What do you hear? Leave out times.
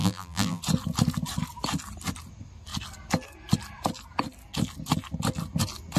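Kitchen knife chopping food on a cutting board.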